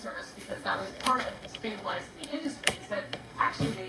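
A Comfort Zone 8-inch high-velocity fan being switched on: a sharp click about three seconds in, then the fan motor starts with a low steady hum.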